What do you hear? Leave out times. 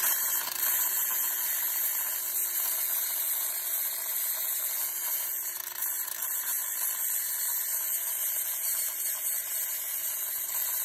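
Variable-speed angle grinder with a zirconia flap disc running steadily, grinding the hard white zinc hydroxide crust off a zinc boat anode: a continuous motor whine with a hissing rasp.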